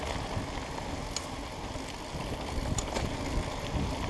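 Mountain bike rolling fast down a dirt singletrack: wind buffeting the microphone over tyre rumble, with a few sharp clicks and rattles from the bike over the bumps.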